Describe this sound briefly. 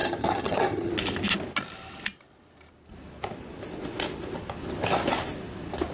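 A clear plastic window box with a plastic burr puzzle inside, handled and turned in the hands: scattered clicks and crackles of the plastic packaging.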